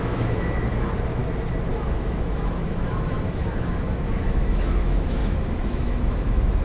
Dalin Station, Chiayi County - At the station platform
At the station platform, lunar New Year, birds sound, The train passed
Binaural recordings, Sony PCM D100+ Soundman OKM II